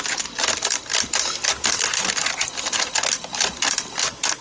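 Computer keyboard keys clacking repeatedly and unevenly, several times a second, as a blue gel cleaner is pressed and squished down over them, pushing the keys in.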